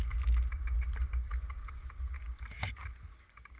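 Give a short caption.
Heavy, low wind rumble buffeting a moving action camera's microphone, with a few sharp knocks.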